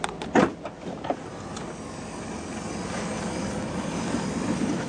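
Minivan power sliding door opening: a latch clunk at the handle about half a second in, then the door's motor running steadily as the door slides open.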